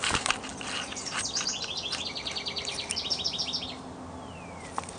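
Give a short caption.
Wild songbirds singing.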